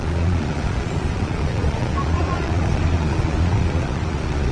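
Steady hiss of falling rain mixed with the low rumble of traffic and tyres on a wet street.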